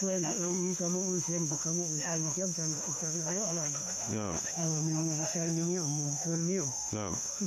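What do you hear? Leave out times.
A man talking steadily over a constant high-pitched insect drone.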